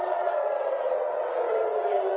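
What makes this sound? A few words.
air-raid siren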